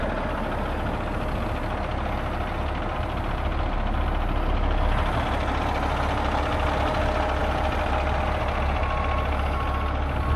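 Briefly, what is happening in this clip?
Heavy tow truck's diesel engine running with a reversing alarm beeping at a steady pace.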